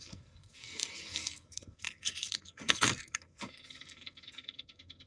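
Keys jangling and clicking at the ignition of an Avant 528 compact loader, with knocks and rustling as the driver settles in. About three and a half seconds in, a faint steady high tone with fast, even ticking sets in as the ignition comes on, before the engine is started.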